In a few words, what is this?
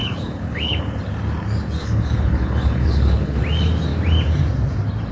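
bird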